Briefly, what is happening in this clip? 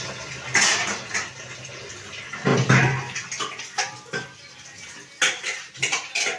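Stainless-steel utensils clattering and clinking in a sink as they are scrubbed and rinsed, with sharp metal knocks and short splashes of running water.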